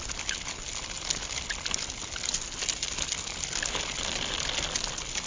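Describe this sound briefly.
Stroller wheels rolling steadily along the ground: a continuous gritty crackle made of many fine clicks, with a low rumble underneath.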